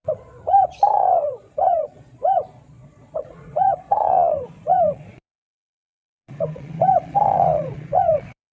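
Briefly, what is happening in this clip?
Spotted dove cooing in repeated phrases. Each phrase is a few short coos around one longer, falling coo.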